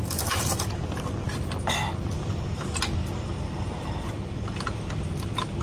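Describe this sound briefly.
Scattered metal clinks and knocks as the auto throttle kit's protective box is worked into place under a John Deere 2025R compact tractor, catching on the surrounding linkage.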